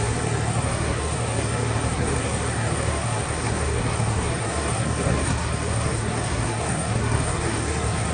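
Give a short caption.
Mobile car-shell baler's hydraulic power unit running steadily.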